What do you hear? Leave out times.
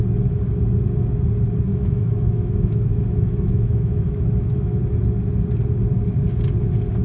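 Cabin noise of an Airbus A330-300 taxiing, heard from a seat over the wing: a steady low rumble of the engines at taxi power with a constant humming tone.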